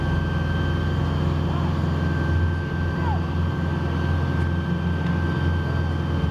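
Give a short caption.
Fire truck's diesel engine running steadily to drive the aerial ladder as it retracts and lowers the platform bucket.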